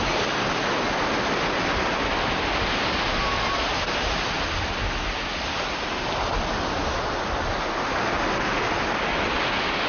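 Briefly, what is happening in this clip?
Ocean surf breaking and washing up the beach, a steady rush of noise.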